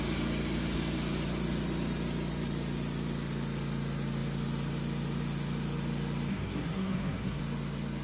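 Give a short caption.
Wood-Mizer band sawmill running steadily, its engine and band blade sawing a cedar log stood on end into thin round slices.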